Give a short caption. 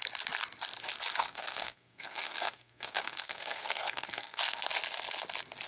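Plastic wrapper of an orange chewy candy being twisted open and crinkled by hand.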